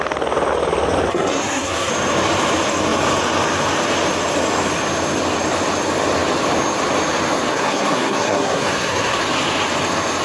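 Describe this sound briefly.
Turbine helicopter running on the ground with its rotor turning: a steady whine and rotor noise.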